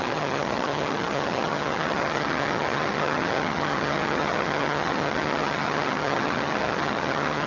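Shallow mountain stream rushing over rocks, a steady, even rush of water.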